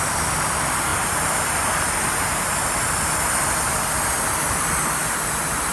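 Steady wind noise on the microphone, an even rushing with no breaks.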